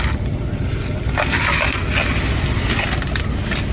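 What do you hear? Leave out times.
Steady low rumble of a car cabin, with two spells of crackling and rustling handling noise, a plastic cup and its contents being moved about, plus a few scattered clicks.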